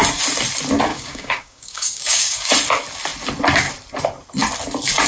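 Wild birdseed rustling and scattering in a clear plastic bowl as fingers press it onto a shortening-coated pinecone: irregular small rustles and light taps.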